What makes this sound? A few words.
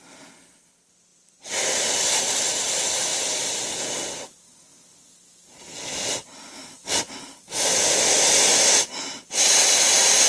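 vape coil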